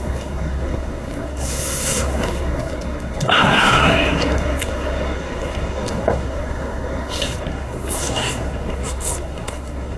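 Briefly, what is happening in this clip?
Close-up mouth sounds of a man chewing and biting siomai dumplings.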